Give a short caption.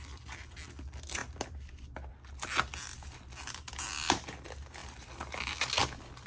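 Packaging being torn open and crinkled by hand while a small box of nail-remover cotton wraps is unpacked.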